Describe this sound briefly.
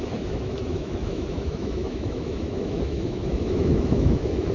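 Wind buffeting the microphone, a steady low rumble, over the wash of ocean surf on a pebble beach.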